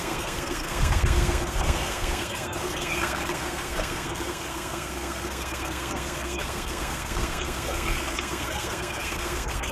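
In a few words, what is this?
wind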